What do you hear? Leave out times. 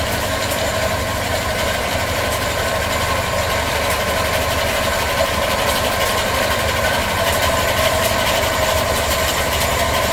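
Electric-motor-driven rice puffing extruder running steadily with a constant mechanical hum while it pushes out a continuous stick of puffed rice.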